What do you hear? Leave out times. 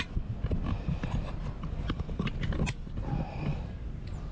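A run of sharp clicks and knocks over a low rumble, like close handling of plants and fruit.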